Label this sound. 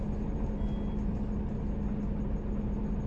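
bus engine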